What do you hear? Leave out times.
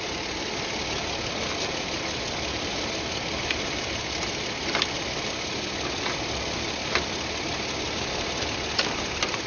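2012 Toyota Tacoma's engine idling steadily, with a few light clicks over it.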